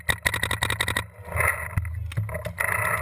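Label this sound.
paintball marker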